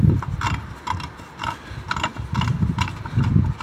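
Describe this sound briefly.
Irregular metallic clicks and duller knocks as hands handle the spare wheel's hoist cable fitting at the centre of the steel wheel, metal rattling against metal.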